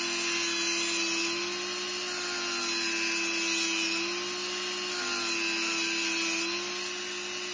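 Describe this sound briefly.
Dremel rotary tool with an abrasive grinding stone running at speed and grinding a thin spring-steel lock-pick blank held in a vise.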